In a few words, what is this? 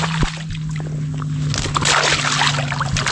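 water sloshing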